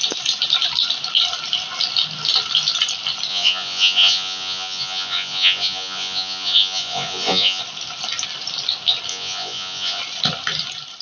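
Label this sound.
frying onion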